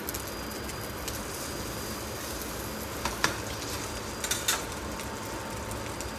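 A slice of savoury cake frying in bubbling butter and oil in a stainless steel pan: a steady sizzle, the butter beginning to brown. A few light clicks about three seconds in and again about a second later.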